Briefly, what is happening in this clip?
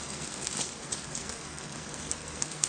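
Clear plastic packaging bag crinkling and rustling as hands pull it open around a backpack, a continuous run of irregular crackles.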